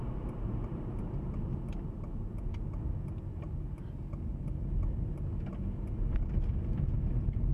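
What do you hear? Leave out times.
Car driving, with steady road and engine noise heard from inside the cabin.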